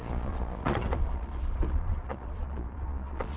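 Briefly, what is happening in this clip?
Irregular light clicks and knocks of a Smart Fortwo's plastic front body panel being tugged and handled as it is worked loose, over a steady low rumble.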